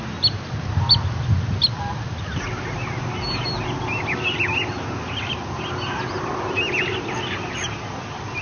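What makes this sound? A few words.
bird flock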